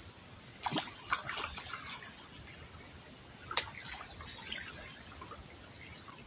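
Insects chirping steadily in a high pulsing buzz, with shorter chirps repeating about once a second. Three brief splashes come over it as a hooked snakehead thrashes at the surface while being reeled in.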